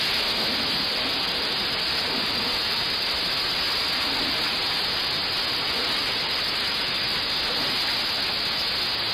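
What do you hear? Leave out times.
Automatic onion peeling machine running: a loud, steady hiss without breaks or changes.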